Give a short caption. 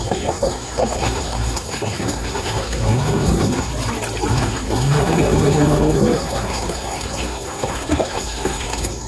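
Insects droning steadily in a high tone over quiet garden ambience.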